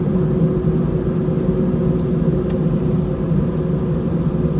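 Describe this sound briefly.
Cabin sound of an Airbus A320's CFM56 turbofan engines heard from a seat over the wing as the airliner moves on the ground: a steady low hum with a few held tones. It grows gradually louder.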